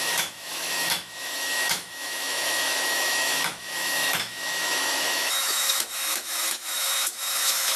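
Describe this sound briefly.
Hand hammer striking red-hot folded rebar on an anvil to forge-weld it, in runs of quick blows with short pauses between. The anvil rings with a sustained high tone after the strikes, over a steady rushing noise.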